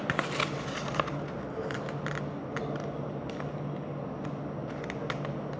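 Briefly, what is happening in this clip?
A paperback picture book being handled and its pages turned.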